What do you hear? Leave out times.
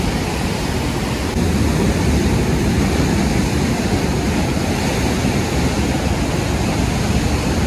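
Ocean surf.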